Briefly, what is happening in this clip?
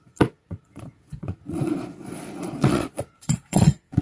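Scissors cutting through the packing tape and cardboard of a parcel box: a run of irregular snips and scrapes.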